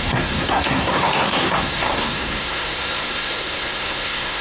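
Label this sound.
static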